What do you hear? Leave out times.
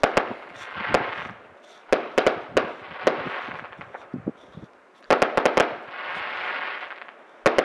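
Aerial fireworks display.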